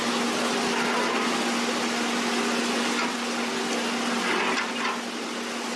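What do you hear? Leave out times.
Water rushing through a breached stone weir, with the steady hum of a Volvo tracked excavator's diesel engine underneath.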